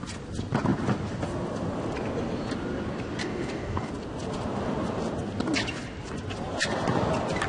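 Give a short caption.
Tennis ball struck by rackets in a rally on a hard court.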